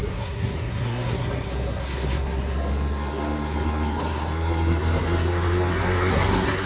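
A motor vehicle's engine running with a steady low hum. It grows louder about six seconds in, then cuts off suddenly about a second before the end.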